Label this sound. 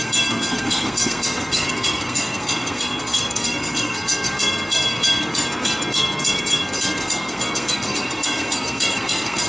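crossing bell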